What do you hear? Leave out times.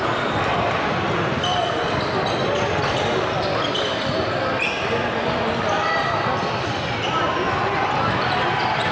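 Basketball game in a large, echoing gym: a crowd of spectators and players talking and calling out, with a basketball bouncing on the hardwood court throughout.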